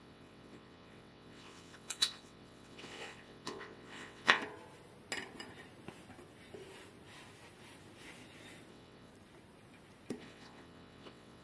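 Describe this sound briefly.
Metal tools and bicycle hub parts clinking and tapping against each other during hub work: scattered light clicks.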